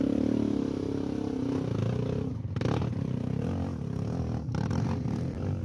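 Dirt bike engine revving hard and unevenly as the bike climbs over rocks, its pitch rising and falling. There are two brief breaks in the sound.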